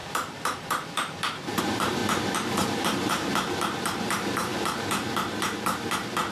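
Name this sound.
hammer on anvil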